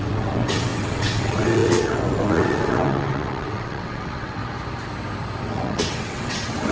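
Semi-automatic flatbed screen printing press cycling twice: each time, three short pneumatic air hisses in quick succession, followed by a motor whine rising and falling as the mechanism travels. A steady machine hum runs underneath.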